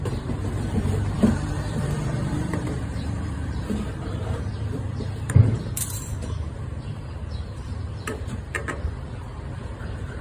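Handling noise from a 1-inch brass solenoid valve: light knocks and scrapes as it is turned in the hand, with a heavier thump about five and a half seconds in as it is set down on a hard surface, and a couple of small clicks later. A steady low background rumble runs underneath.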